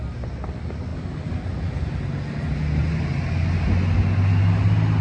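A motor vehicle's engine running close by with a low steady hum and a rushing hiss, growing louder over the last few seconds as it draws nearer.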